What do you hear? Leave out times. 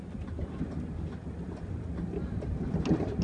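Mercedes-Benz city bus heard from inside the cabin.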